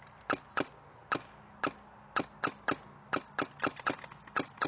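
Planet Eclipse Emek 100 paintball marker firing a rapid string of shots, about sixteen sharp pops at two to four a second with uneven spacing.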